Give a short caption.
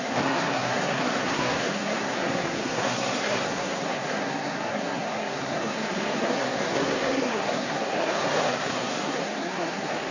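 A side-by-side harvester's engine and machinery running.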